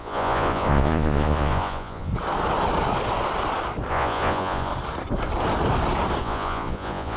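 Skis scraping and hissing over packed snow during a downhill run, with wind buffeting the camera microphone. The rushing swells and dips every second or two, with the turns.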